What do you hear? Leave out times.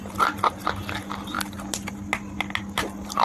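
Close-miked chewing of KitKat chocolate wafer.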